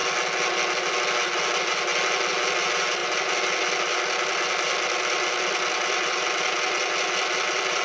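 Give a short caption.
Shake table running steadily and shaking a plastic model pagoda, a continuous even mechanical noise with the model's loose sliding joints rattling.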